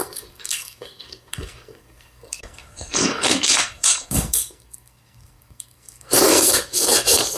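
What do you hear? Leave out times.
Close-miked chewing of garlic-butter lobster tail meat.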